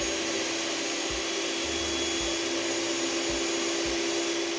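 Electric hand mixer running steadily at speed, its whisk beaters whipping milk and cream into froth in a tall jar, with a steady hum and whine from the motor and a few soft low knocks.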